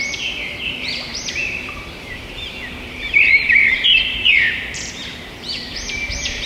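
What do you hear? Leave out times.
Small birds chirping and trilling in repeated bursts of quick, high chirps, with a faint steady hum underneath.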